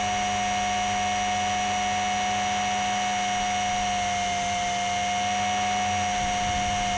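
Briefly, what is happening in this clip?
Blade 300 X electric RC helicopter's brushless motor, gears and rotors, heard close up from its underside, whining loudly and steadily.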